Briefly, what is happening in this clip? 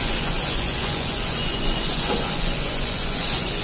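Marinated chicken leg pieces sizzling in mustard oil in a frying pan. A wooden spatula scrapes and knocks against the pan several times as the pieces are turned over.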